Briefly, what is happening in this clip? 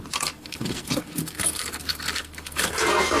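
Someone getting into a car: knocks of the car door.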